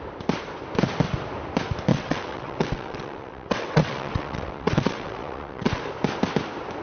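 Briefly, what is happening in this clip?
Aerial fireworks finale: a rapid, near-continuous barrage of shell bursts and crackle.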